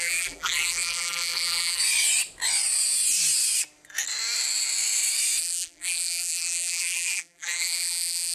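A piglet squealing loudly while it is caught and picked up, in a string of long, shrill squeals of a second or two each with brief breaks between: the distress cries of a young pig being handled.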